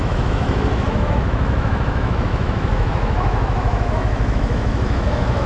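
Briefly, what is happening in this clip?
Yamaha NMAX single-cylinder scooter under way in city traffic: steady engine and road noise with a heavy low rumble throughout and no sudden events.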